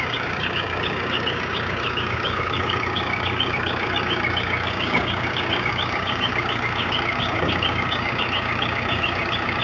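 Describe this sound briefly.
ACE backhoe loader's diesel engine running steadily, with a fine regular ticking over the engine noise.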